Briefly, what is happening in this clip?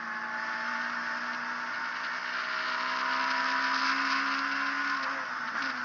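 Abarth Punto S2000 rally car's naturally aspirated 2.0-litre four-cylinder heard from inside the cockpit at full race pace. The engine note climbs and drops again and again as the car accelerates hard and slows for corners, with a few short, louder bursts of noise over it.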